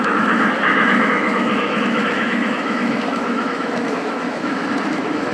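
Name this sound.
model train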